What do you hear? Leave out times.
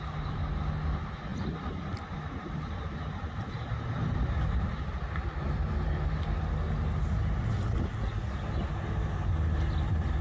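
Large diesel engine of a mobile crane running steadily under load while it lifts a rooftop unit.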